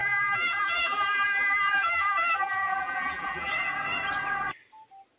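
Ambulance siren sounding, its tones stepping back and forth between pitches, then cutting off abruptly about four seconds in.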